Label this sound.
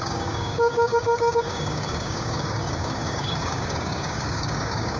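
vehicle horn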